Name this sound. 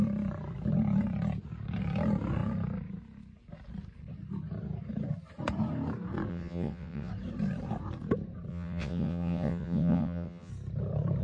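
lion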